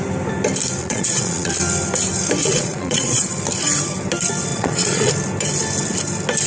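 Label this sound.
stirring spices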